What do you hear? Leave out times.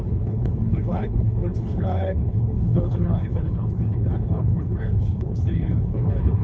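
Steady road and tyre rumble inside a car cabin while driving at highway speed, with voices talking over it.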